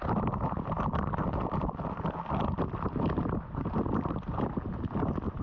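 Waterfall water rushing close to the microphone, loud and continuous, with irregular buffeting knocks on the microphone throughout.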